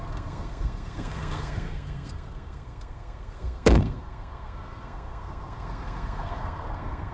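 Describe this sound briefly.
Car passenger door opened with a few small knocks.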